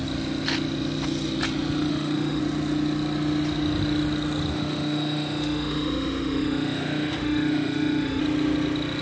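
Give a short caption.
Philking 4200 inverter generator engine running steadily under a heavy welding-machine load.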